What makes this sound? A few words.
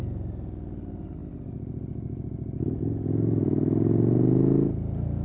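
motorcycle engine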